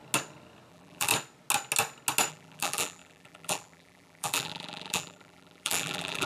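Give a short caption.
Two Hasbro Beyblade Burst tops, Kerbeus K2 and Yegdrion Y2, spinning in a plastic Beystadium and clashing again and again.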